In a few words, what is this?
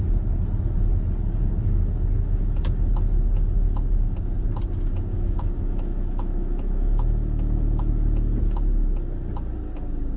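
car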